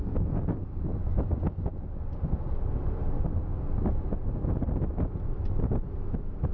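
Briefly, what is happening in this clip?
Porsche 911 at track speed heard from inside the cabin: steady engine and road noise with constant sharp rattles and knocks, and wind buffeting on the microphone.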